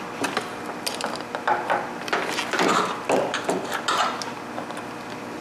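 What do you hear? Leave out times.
New MAP/BARO switch solenoid from a 1999 Nissan Maxima clicking as power is tapped on and off with a power probe.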